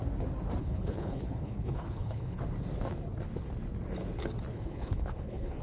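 Insects chirring in the forest, a steady high-pitched buzz, over soft footsteps scuffing on a stony, muddy trail.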